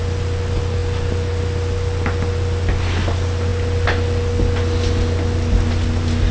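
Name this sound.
hum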